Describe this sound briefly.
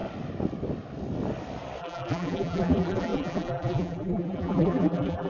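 Wind gusting across the microphone, a rough rumbling buffet that swells and eases.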